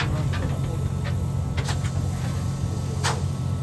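Steady low mechanical hum from a stationary train, with a handful of short sharp clicks and knocks over it; the loudest comes near the end.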